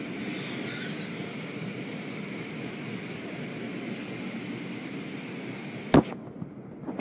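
Automatic car wash running, heard from inside the car: a steady rush of water spray and wash machinery. About five and a half seconds in comes one sharp knock, and the hiss drops away briefly after it.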